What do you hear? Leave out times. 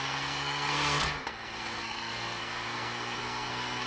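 The Abarth 500C esseesse's 1.4 turbo four-cylinder accelerates hard through a four-outlet Monza exhaust, its revs climbing steadily in each gear.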